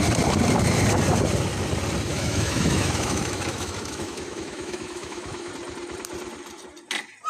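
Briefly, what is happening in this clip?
Motorbike being ridden: the engine runs steadily under wind and road noise, its pitch rising and falling with the throttle.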